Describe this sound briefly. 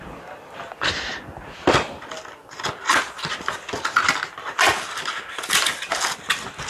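Cardboard box and its packing being handled and opened: scattered rustles, scrapes and light clicks as a boxed manual mincer is unpacked.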